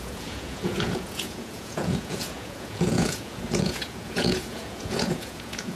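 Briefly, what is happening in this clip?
Spatula stirring lumps of creamed butter into thin wet batter in a glass bowl: an uneven run of short squelches and light scrapes against the glass.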